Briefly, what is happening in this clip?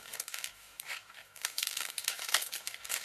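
Clear cellophane covering on a diamond painting canvas crinkling in quick, irregular crackles as hands press and smooth it flat to work out its creases.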